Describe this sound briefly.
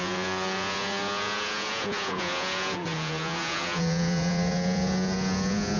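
Naturally aspirated Mazda 13B rotary engine in a Suzuki Carry kei truck revving high while drifting.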